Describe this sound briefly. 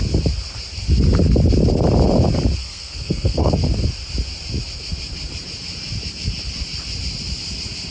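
Steady high-pitched chorus of insects chirring in rural fields at dusk.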